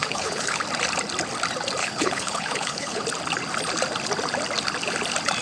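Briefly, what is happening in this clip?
Shallow river babbling over a stony riffle: a steady wash of trickling, bubbling water.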